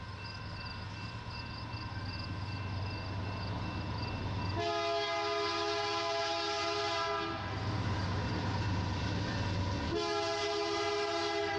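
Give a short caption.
Air horn of a Canadian Pacific GE ES44AC diesel freight locomotive sounding five blasts as the train approaches.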